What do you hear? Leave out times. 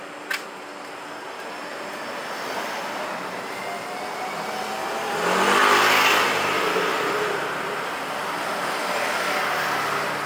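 Street traffic noise.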